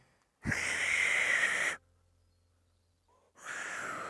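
Two hard blows of breath through two fingers held in the mouth, failed attempts at a loud finger whistle: mostly rushing air with only a faint whistle tone in it. The second blow is a little lower and slides down in pitch.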